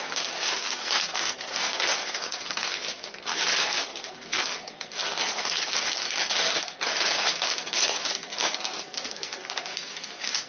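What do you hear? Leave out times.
Clear plastic wrapping crinkling and crackling as it is pulled off a bundle of bagged diamond painting drill packs and the packs are handled. The rustling comes in irregular bursts.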